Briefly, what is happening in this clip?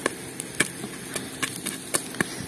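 Wood campfire crackling.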